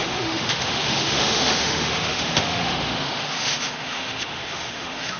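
Soft street noise with a few light knocks, and a far-off siren yelping, its pitch quickly rising and falling over and over, coming in about three and a half seconds in.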